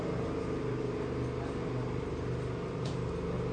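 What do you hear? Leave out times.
Steady machine-like hum with several held low tones.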